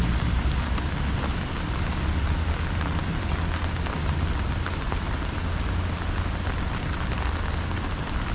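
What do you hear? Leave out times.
Heavy rain with wind buffeting the microphone as a low, steady rumble.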